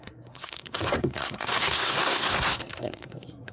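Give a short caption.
Plastic packaging bags crinkling and rustling as they are handled and pulled out of the kit's box.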